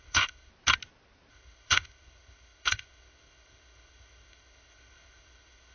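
Airsoft gun fired in single shots, sharp cracks close to the microphone: the first few about half a second apart, then two more about a second apart, stopping about three seconds in.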